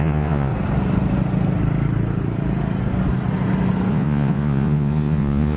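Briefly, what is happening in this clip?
Indonesian diesel-electric locomotive hauling a passenger train, its engine rumbling as it approaches.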